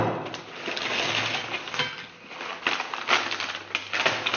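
A potato chip bag crinkling and rustling as it is handled, in a run of irregular crackles.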